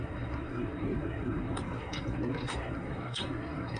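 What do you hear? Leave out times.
A person eating rice and curry with the fingers: wet, squishy mouth and finger sounds, with a few sharp smacking clicks.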